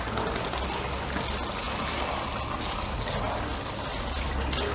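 Running water pouring over a wet German Shepherd's coat and splashing onto the paving, a steady rushing noise with a low hum beneath it.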